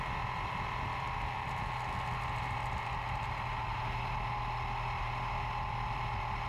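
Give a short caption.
Ducati ST4s L-twin engine and exhaust running at a steady cruise, mixed with wind and tyre rush on the road.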